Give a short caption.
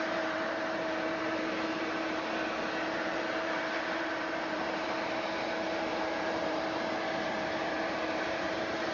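Boeing 777-200 airliner's jet engines running at low power as it taxis, a steady whine with several held tones.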